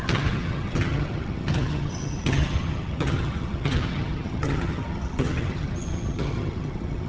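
Basketball dribbled on a hardwood gym floor, bouncing steadily about every three-quarters of a second, with a couple of short high squeaks in between.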